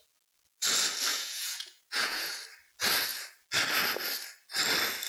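Five soft breathy puffs of air, about a second apart, blown or breathed close to the microphone.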